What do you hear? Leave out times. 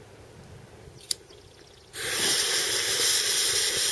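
A short click.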